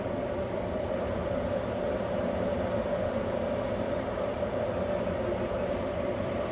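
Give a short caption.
Steady mechanical drone of a cruise ship's machinery heard from its deck.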